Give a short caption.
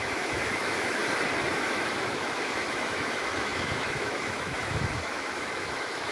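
Small waves washing in shallow sea water, with wind buffeting the microphone in gusts.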